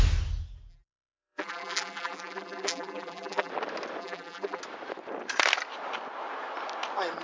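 A loud whoosh with a deep rumble that fades out over about a second and a half, then a moment of dead silence, then steady outdoor background noise with scattered sharp clicks; a voice starts near the end.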